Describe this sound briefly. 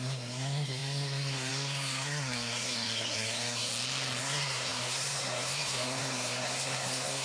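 International Harvester Pro Farm pulling tractor's diesel engine running flat out under full load as it drags the sled.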